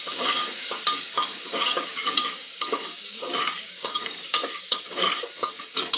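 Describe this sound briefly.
Chopped tomatoes tipped into hot mustard oil in an aluminium pressure cooker, sizzling, while a metal slotted ladle scrapes and clinks against the pot as the mix is stirred.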